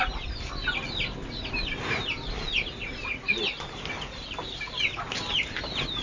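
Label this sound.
chicken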